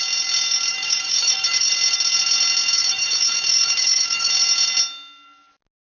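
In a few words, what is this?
alarm clock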